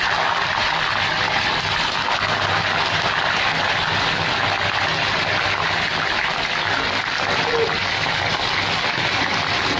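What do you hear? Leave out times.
Raw chicken pieces frying in hot oil in a kadhai: a dense, steady sizzling hiss that starts suddenly as the chicken goes into the oil.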